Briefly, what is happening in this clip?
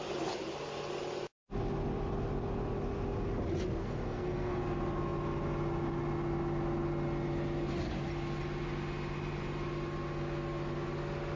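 Diesel engines of a concrete mixer truck and concrete pump running steadily at raised revs while concrete is pumped.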